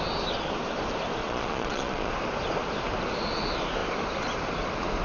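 Shallow river channel flowing steadily over a rocky bed, a continuous even rush of water, with a soft low thump near the end.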